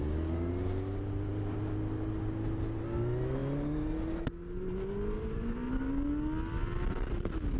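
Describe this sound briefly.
Motorcycle engine heard from the rider's seat.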